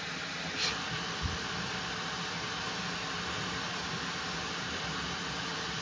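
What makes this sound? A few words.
3D printer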